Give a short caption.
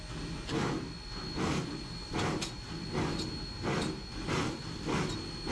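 Rio Grande Southern No. 20, an 1899 4-6-0 ten-wheeler steam locomotive, pulling away with its train.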